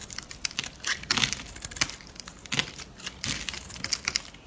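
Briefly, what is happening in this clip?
A snap-off utility knife blade scraping and cutting into a hard bar of soap, in irregular strokes as shavings come away.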